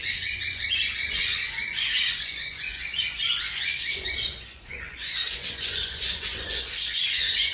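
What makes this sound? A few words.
cockatiel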